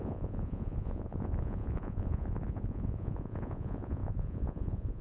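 Wind buffeting the microphone on a moving two-wheeler: a loud, steady rushing with continual low rumbling gusts.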